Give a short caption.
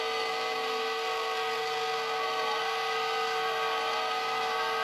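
Brasilia Lady espresso machine's vibration pump buzzing as it pulls a shot.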